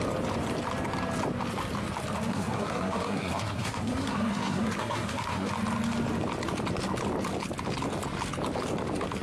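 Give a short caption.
Horses' hooves clip-clopping on an asphalt road as a group of riders walks along, the ridden horse's steps closest.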